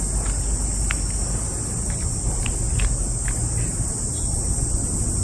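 Steady high-pitched drone of insects, with a low rumble underneath and a few faint ticks.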